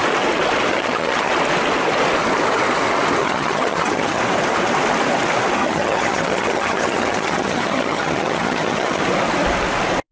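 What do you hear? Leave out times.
Steady rushing of a flowing stream.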